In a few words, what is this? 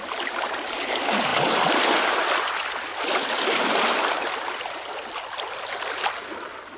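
ocean waves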